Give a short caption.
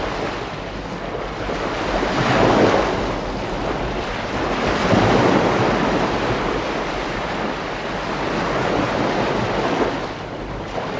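Calm sea washing onto the shore.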